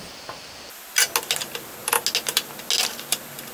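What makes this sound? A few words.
hand tool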